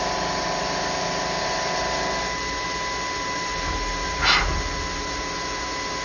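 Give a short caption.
Milling machine running with a steady whine while cutting the RMR optic pocket into a Glock 34 slide.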